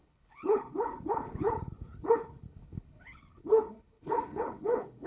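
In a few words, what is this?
dog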